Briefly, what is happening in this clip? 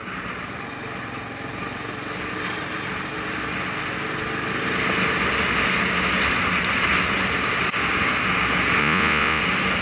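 Motorcycle engine running under way, mixed with wind and tyre noise on a gravel road.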